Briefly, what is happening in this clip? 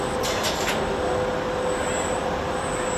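Truck assembly-plant floor noise: a steady machine hum over a wash of workshop noise.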